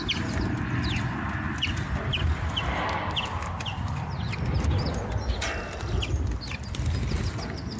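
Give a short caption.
Great tit pecking at peanuts through a wire-mesh feeder.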